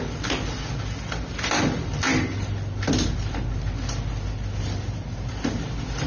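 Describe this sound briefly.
Bubble wrap and cardboard being handled during unpacking: a string of short sharp crinkles and scrapes.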